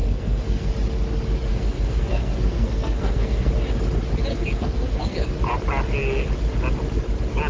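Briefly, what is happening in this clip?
Tugboat engine running steadily with a constant hum, mixed with heavy wind buffeting on the microphone.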